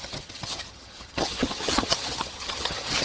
Packing a pillow in a backpack
Packing, Pillow, Backpack